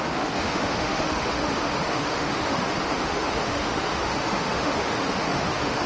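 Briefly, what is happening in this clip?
Steady, unchanging rushing of running water.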